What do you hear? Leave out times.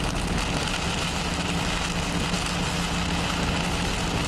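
Steady vehicle engine and road noise heard from inside the vehicle, with heavy rain on the body, and a low hum throughout.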